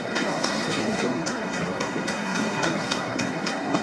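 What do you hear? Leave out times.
Freight train of tank cars rolling past slowly.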